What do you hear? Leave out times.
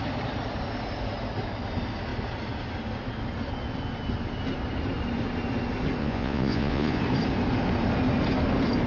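Diesel locomotive hauling a passenger train past, its engine running.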